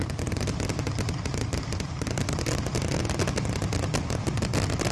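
Fireworks grand finale barrage: aerial shells bursting in rapid, overlapping bangs, many a second, without a break.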